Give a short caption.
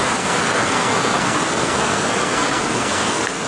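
Heavy thunderstorm downpour: rain pouring steadily and evenly, with no hail.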